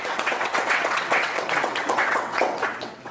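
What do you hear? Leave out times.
Audience applauding, many hands clapping together.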